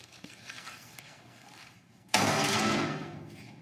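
A steel access door on the industrial vacuum's sheet-metal cabinet shut with a sudden loud bang about two seconds in. The bang rings on and fades over about a second and a half. Quieter handling noises come before it.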